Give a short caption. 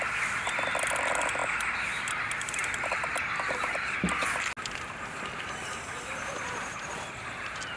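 A dense chorus of calling wildlife.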